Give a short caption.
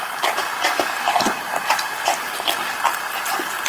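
A dog and a kitten eating soft, wet homemade food from the same bowl: irregular wet smacking, lapping and chewing.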